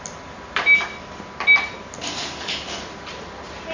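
Two sharp clacks about a second apart as a Go move is played: a stone snapped down on the wooden board and the press of the game clock, with a softer rattle of stones in the wooden bowl after them.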